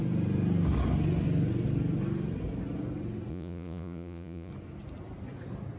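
A motor vehicle's engine rumbling close by, loudest about a second in and then slowly fading away.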